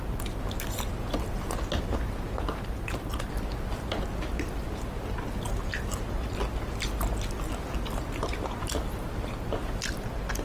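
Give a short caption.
Two people chewing and eating fried instant noodles and grilled chicken with forks, close to the microphone: wet chewing and mouth sounds with many short clicks scattered throughout.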